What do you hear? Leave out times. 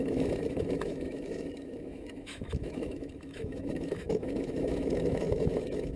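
A mountain bike ridden fast down a dirt trail: rushing noise and the rattle and scrape of the bike and tyres over rough ground, with knocks from bumps.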